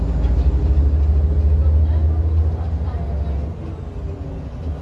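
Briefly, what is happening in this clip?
Jelcz 120M/3 city bus heard from inside the cabin while driving.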